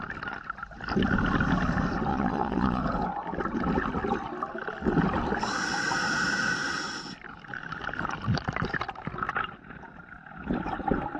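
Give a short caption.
Underwater sound of a scuba diver breathing through a regulator.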